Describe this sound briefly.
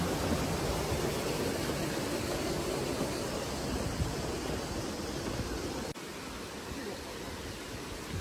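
Small waterfall rushing over mossy rocks.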